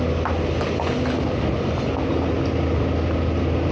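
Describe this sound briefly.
Pindad excavator running steadily in a low drone, its hydraulics working the boom and bucket, with scattered sharp clinks and knocks of stones being handled.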